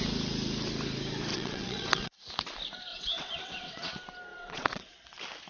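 A small motorcycle engine running with a low hum that fades, then breaks off abruptly. After that, a rooster crows faintly, with chickens clucking and small birds chirping.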